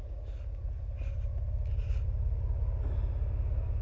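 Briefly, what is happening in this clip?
Car engine idling with a steady, even exhaust pulse out of its twin tailpipes, warming up after standing for several weeks.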